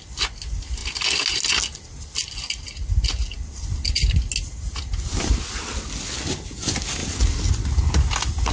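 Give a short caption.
Fishing gear being packed away by hand.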